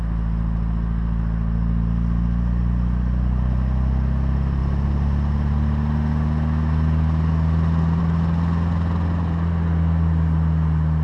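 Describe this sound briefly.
MG ZR 2.0-litre L-series turbodiesel heard at the tailpipe through a decat pipe and Scorpion exhaust while driving.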